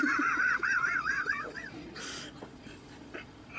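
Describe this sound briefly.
A sharp click.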